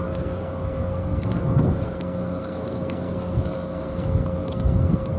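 A steady low engine hum with a low rumble that swells and fades now and then.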